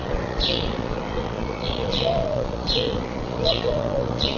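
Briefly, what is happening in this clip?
Birds chirping.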